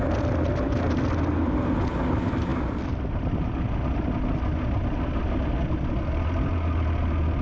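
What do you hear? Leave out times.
2004 Mercury 150 EFI two-stroke V6 outboard running as the bass boat moves over the water, mixed with wind and hull noise.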